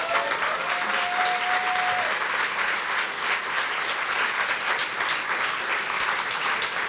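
Theatre audience applauding, a dense steady clapping that starts abruptly and carries on without a break.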